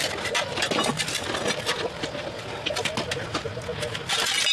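A steel spade scraping and knocking against soil and a concrete paver in a run of short, irregular strikes, with a louder, ringing scrape near the end.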